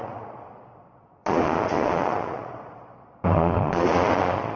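Tokarev pistol firing at an indoor range: a shot about one and a half seconds in, then a quick pair of shots near the end. Each shot rings on in a long, decaying echo off the range walls.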